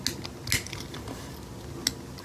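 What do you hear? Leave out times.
Toggle light switch on a plastic fidget pad being flicked back and forth: a series of about eight sharp clicks at uneven intervals.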